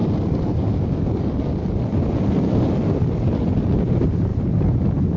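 Wind buffeting the microphone in a steady low rumble, over the wash of ocean waves breaking on rock ledges.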